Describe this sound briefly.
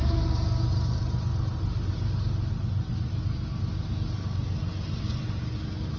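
Diesel locomotive engine rumbling, its engine note fading away gradually.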